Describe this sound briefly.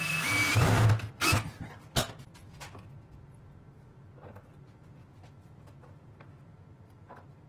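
Cordless drill driving wood screws into pine in about seven short runs.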